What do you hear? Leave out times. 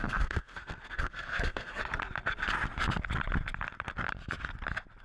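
Handling noise from an action camera being gripped and repositioned: fingers rubbing and scraping on the housing, with irregular knocks and clicks throughout.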